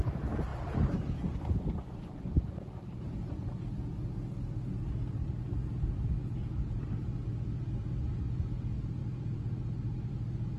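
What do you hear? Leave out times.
A car's engine running, heard from inside the cabin as a steady low hum.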